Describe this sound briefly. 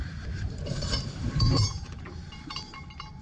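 Steel anchor chain being lifted and handled on a boat: scattered metal clinks and knocks.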